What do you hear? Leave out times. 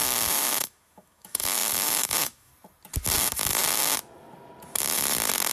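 Electric arc welding on the steel cutting deck.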